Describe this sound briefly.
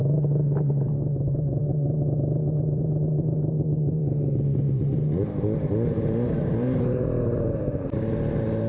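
Arctic Cat snowmobile engine humming steadily at low revs.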